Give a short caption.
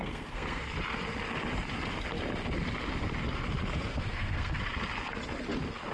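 Santa Cruz Megatower mountain bike descending a rough enduro trail at speed: wind rushing over the action-camera microphone, tyres rolling over rock and dirt, and the bike rattling and knocking over bumps throughout.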